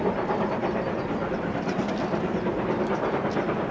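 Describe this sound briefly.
Narrow-gauge steam train running uphill, heard from a carriage window: the wheels on the rails and the steam locomotive working, as a steady dense noise.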